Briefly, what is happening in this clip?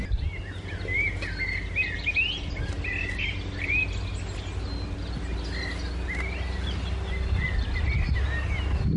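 Outdoor birds chirping and singing over a steady low rumble.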